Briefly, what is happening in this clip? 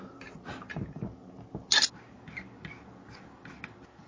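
Light metallic clicks and taps of a hand tool and engine parts as a chainsaw cylinder is bolted back down onto its crankcase.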